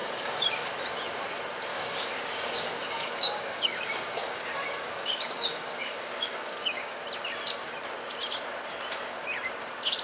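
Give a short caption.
Songbirds chirping and calling, with many short, high chirps and whistles scattered throughout, over a steady background noise.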